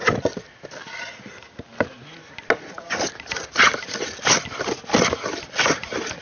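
Drawknife shaving a wooden board held in a shaving horse: a series of short scraping strokes, about one every two-thirds of a second, with a single sharp knock about two and a half seconds in.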